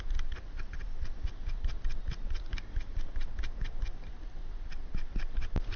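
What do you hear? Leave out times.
Footsteps through forest undergrowth: an irregular run of small crackles and snaps of twigs and brush.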